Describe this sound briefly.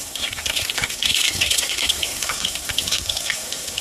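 Light crackling.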